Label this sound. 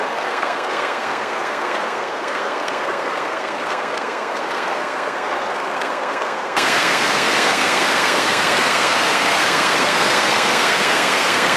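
river rapids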